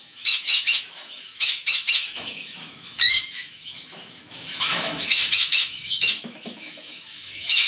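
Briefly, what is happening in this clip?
Green-cheeked conures squawking: loud, harsh, high-pitched calls given in quick rapid-fire bursts, one volley after another with short pauses between.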